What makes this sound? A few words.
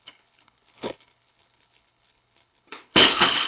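barbell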